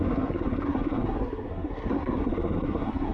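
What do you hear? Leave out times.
Dual-sport motorcycle engine running at low speed on a dirt track.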